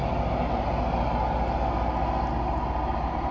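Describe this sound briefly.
Loram rail grinder train passing close by, with its diesel engines running and steel wheels rolling on the rail in a loud, steady noise.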